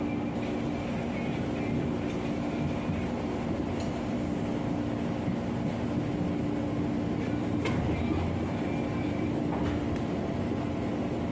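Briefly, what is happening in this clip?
KRL commuter electric train running along the line, heard from inside the carriage: a steady rumble of the wheels on the rails with a constant hum.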